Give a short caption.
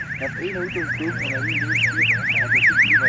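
Abarth 500 rally car accelerating away hard, its engine pitch stepping up through gear changes.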